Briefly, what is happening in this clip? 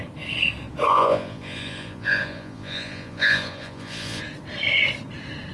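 A woman's faint, heavy breathing from exercise exertion.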